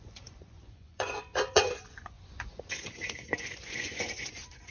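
Hard objects clinking and clattering as they are handled, with a few sharp knocks between one and two seconds in, then a denser run of clatter and rustling.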